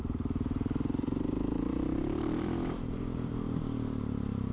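Husqvarna 701 Supermoto's single-cylinder four-stroke engine pulling through an open exhaust with the baffle removed. Its pitch rises for about two and a half seconds, then falls as the throttle is rolled off.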